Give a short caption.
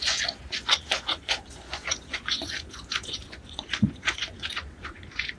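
Close-miked chewing of crispy fried topping with rice and curry: a steady run of quick crunches and mouth clicks.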